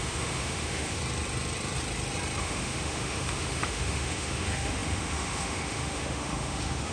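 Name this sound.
engine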